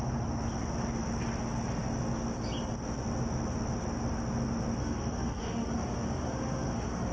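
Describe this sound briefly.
Steady outdoor insect chorus holding two high, unchanging tones over a steady low hum.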